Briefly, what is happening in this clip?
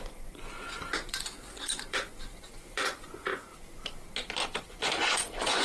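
Small metal parts of a bike bearing press clinking and clicking irregularly as the tool, its threaded rod and washers are handled and refitted by hand.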